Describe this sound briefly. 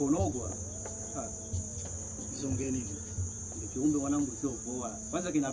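Night crickets chirring in a continuous, steady high-pitched drone.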